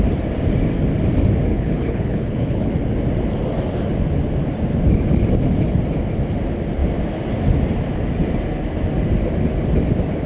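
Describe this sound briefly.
Car driving: a loud, low, steady rumble of engine and road noise that swells and dips a little in loudness.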